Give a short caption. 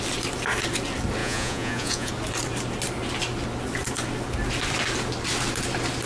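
Gloved hands handling trading cards from a 2022 Panini Select Draft Picks football box.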